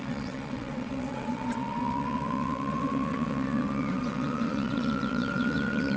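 Jetcat PHT3 model helicopter turbine starting up: a thin whine that begins about one and a half seconds in and climbs slowly in pitch as the turbine spools up, over a steady low hum.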